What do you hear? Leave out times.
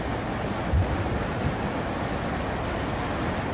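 Water from a large dancing fountain's jets rushing and splashing down into its basin as a steady hiss.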